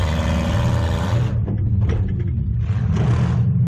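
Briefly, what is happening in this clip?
Engine of a full-size demolition derby car heard loud inside its stripped cabin, its pitch rising and falling as the throttle is worked during the heat.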